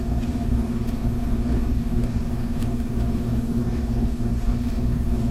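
Steady low background hum from room machinery, such as ventilation, with a constant tone over a pulsing rumble. There are a couple of faint light ticks.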